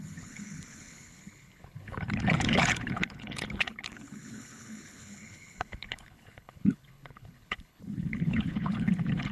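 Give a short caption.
A scuba diver breathing out through a regulator underwater.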